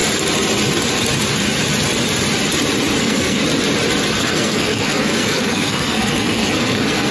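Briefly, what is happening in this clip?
N gauge model train running on the layout: a steady rushing noise of a small electric motor and wheels on the track.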